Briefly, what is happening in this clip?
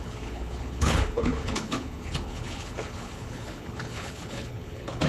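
Washing-up clatter: dishes and kitchenware knocked about and set down.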